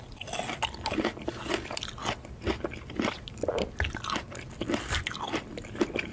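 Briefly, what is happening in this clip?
Close-miked eating sounds: bites and chewing of soft green fruit balls, a continuous run of small crunches and mouth clicks.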